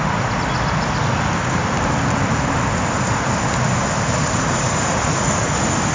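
2005 Dodge Dakota pickup truck driving slowly past, a steady low engine and tyre noise with no clear swell as it goes by, mixed with wind on the microphone.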